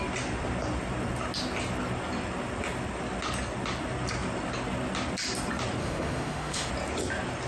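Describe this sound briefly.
Chopsticks and spoons tapping and clinking against ceramic bowls and a metal pan during a meal: scattered light taps.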